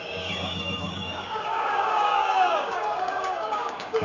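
Football crowd cheering and shouting, many voices at once, swelling about two seconds in.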